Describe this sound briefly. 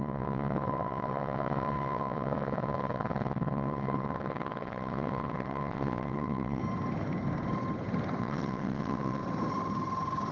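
A formation of military helicopters, Mi-8s among them, flying past: a steady heavy rotor and turbine noise with a high turbine whine.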